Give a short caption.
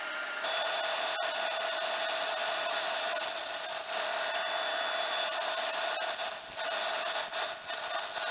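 Drill press running, its bit cutting through an annealed Damascus steel knife tang to bore the handle pinholes.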